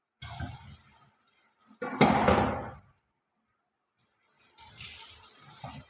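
Kitchen cookware noises around a pan of chilli chicken cooking down on a gas hob: scattered knocks, then a loud clatter about two seconds in that dies away over a second. Hiss and light knocks follow near the end.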